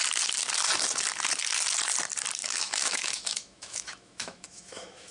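A trading-card pack wrapper crinkling loudly as it is torn open and pulled off the cards, for about three and a half seconds, followed by a few light clicks of cards being handled.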